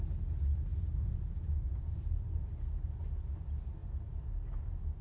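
Steady low rumble of a car's engine and tyres heard from inside the cabin, driving slowly along a leaf-covered dirt track.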